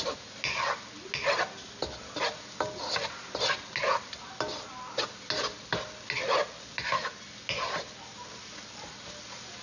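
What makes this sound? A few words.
stirring wok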